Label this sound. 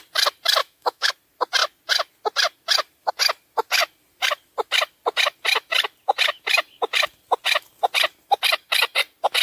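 partridge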